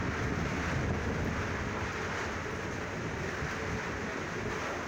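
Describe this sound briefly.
Strong wind and heavy rain of a cyclone: a steady rushing noise with a deep rumble underneath.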